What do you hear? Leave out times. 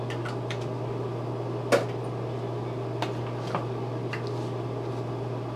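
Steady low mechanical hum, like a small motor or fan running, with a few light clicks and taps over it.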